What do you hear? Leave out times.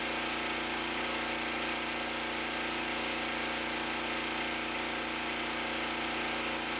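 Pressure washer engine running steadily at a constant pitch while its rotary surface cleaner is pushed over concrete.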